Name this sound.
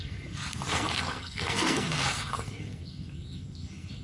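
water splashing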